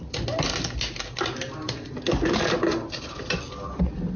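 Irregular clicking and clattering of kitchen items being handled while coffee is made: a string of short knocks and rattles, with a sharper knock near the end.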